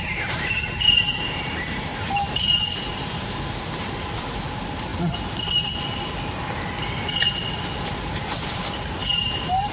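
Forest insects chirring steadily in a high, even drone that breaks off briefly now and then, with short high chirps dotted through it every second or few.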